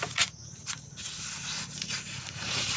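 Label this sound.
rooster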